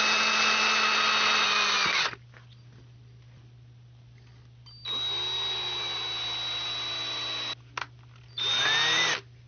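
Cordless drill boring into a brass oxygen-regulator body for a small screw hole, run in three bursts. The first run is long and loud, the second from about four and a half seconds in is quieter and slower, and a short loud burst comes near the end.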